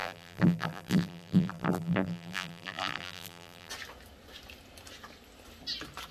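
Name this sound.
animal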